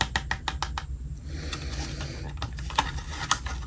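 Hard clear plastic case clicking and tapping under long fingernails as it is handled: a quick run of clicks in the first second and a half, then a few scattered ones, the loudest about three seconds in.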